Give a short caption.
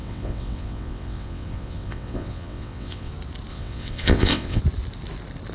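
Speaker voice coil from a 6-inch Sony subwoofer burning out under current.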